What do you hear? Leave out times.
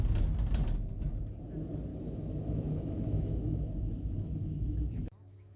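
Loud, uneven low rumble from a ski gondola terminal's machinery as cabins move through the station.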